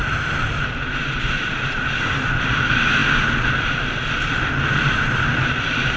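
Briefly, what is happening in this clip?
Wind blowing across an action camera's microphone during a ski descent, mixed with the steady hiss and scrape of skis running over hard-packed snow.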